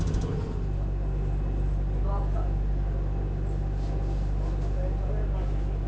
interior train subway metro standing at quiet suburban railway station
field-recording, idling, interior, light-rail, metro, standing, station, stopped, subway, train, travel, travelling, underground, waiting